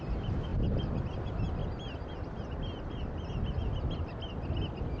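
A flock of seaside birds calling busily, with many short, quick, high calls overlapping several per second. Underneath is a steady low rumble that swells briefly about half a second in.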